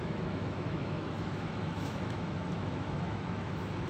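Steady supermarket background noise: a continuous low rumble and hiss with a faint steady hum, without sudden knocks or clear voices.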